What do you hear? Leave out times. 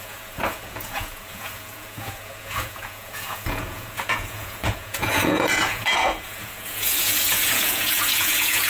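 A utensil knocking and scraping in a frying pan on the stove while rice is stirred, with scattered clicks.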